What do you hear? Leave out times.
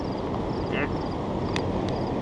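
Steady outdoor background rumble.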